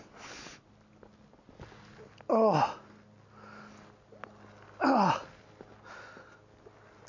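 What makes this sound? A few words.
man groaning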